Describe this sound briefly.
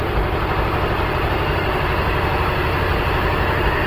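Air blower's fan impeller driven by a water-pump electric motor, running steadily with a low hum and a rush of air.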